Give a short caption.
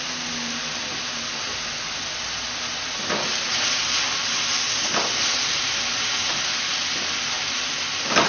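Shiitake, enoki and green onion sizzling steadily as they are stir-fried in a nonstick frying pan, with scattered clicks of wooden chopsticks striking the pan.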